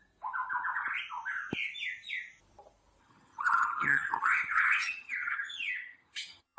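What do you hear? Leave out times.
White-rumped shama singing: a long run of varied, quick whistled phrases broken by short pauses.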